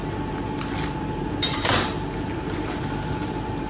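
Two quick metallic knocks close together about two seconds in, kitchen tongs or a similar metal utensil clattering against the steel counter or plate, over the steady hum of kitchen ventilation.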